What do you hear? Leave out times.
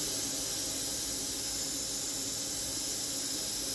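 Fanuc Robodrill vertical machining center running during a Z-axis repeatability test: a steady high hiss over a faint hum.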